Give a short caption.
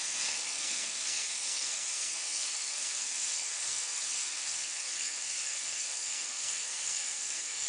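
Kärcher steam cleaner with its strongest point nozzle blasting a continuous jet of steam onto a grease stain.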